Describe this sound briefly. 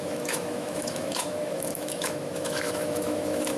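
Hands kneading slime packed with small foam beads (floam) in a glass bowl: irregular sharp clicks and crackles as the beads squeeze and fingers knock the glass, over a steady low hum.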